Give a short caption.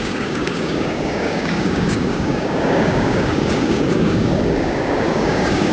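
Wind buffeting the microphone over surf washing against a rock ledge: a steady rushing noise that swells and eases a little.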